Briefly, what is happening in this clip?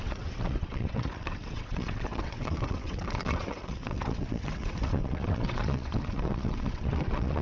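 Wind buffeting a GoPro microphone on a fast mountain bike descent, with the tyres rolling over leaf-covered dirt singletrack and the bike knocking and rattling over bumps.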